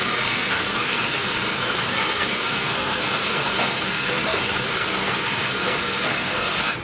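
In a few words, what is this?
water tap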